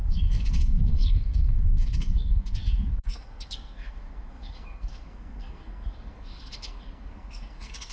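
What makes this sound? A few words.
birds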